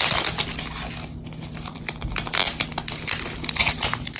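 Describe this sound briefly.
Printed wrapper being peeled and torn off a plastic toy capsule ball, in repeated bursts of ripping and crinkling with short pauses between them.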